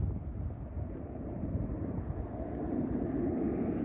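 A distant low rumble that swells over the second half, with a few faint clicks.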